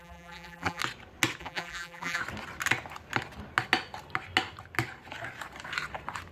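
A spoon stirring runny chocolate cookie dough in a mixing bowl, knocking and scraping against the bowl's side in quick, irregular strokes that start about a second in.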